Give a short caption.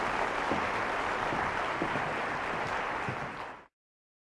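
Audience applauding at the close of a talk.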